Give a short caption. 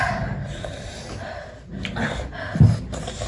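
Eating sounds at a mukbang table: breathy sniffs and chewing.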